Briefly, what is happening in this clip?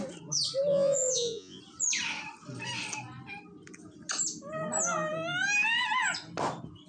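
Baby macaque crying: a string of high, squealing calls.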